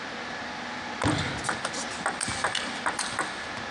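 Table tennis rally: the plastic ball clicking sharply off rackets and the table about ten times in quick succession, opening with the loudest knock about a second in and ending about three and a half seconds in.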